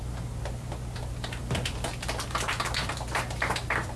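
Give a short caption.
Steady low electrical hum from the band's amplified stage gear between songs.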